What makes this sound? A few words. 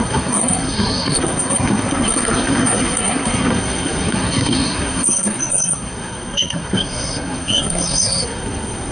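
motorcycle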